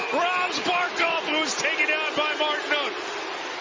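A man's commentary speech over steady arena crowd noise, with a few short sharp knocks.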